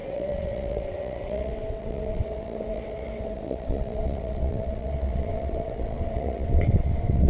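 Twin brushless motors (D2826-6, 2200kv) with 6x4 propellers on a scratch-built RC plane droning overhead, the pitch stepping up slightly twice early on. Near the end, wind buffets the microphone with low rumbling gusts.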